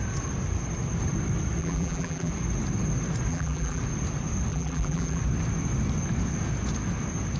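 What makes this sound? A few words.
thunderstorm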